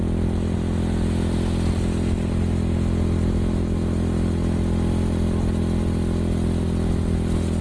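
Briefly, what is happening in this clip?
Yamaha WR155R's 155 cc single-cylinder four-stroke engine running through a Norifumi Rocket 4 aftermarket exhaust while riding.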